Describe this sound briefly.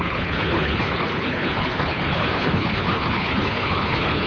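Diesel engine of a large coach bus running at close range as it drives slowly past and up the ferry's loading ramp, over a steady din of port and ship machinery.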